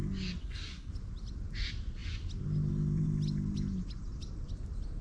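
Bull lowing: a long low call ending just after the start and another from about two and a half seconds in, with short raspy bursts in between. Small birds chirp throughout.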